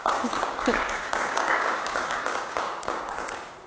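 A small audience applauding a speaker's introduction. The clapping starts right away and fades out over the last second or so.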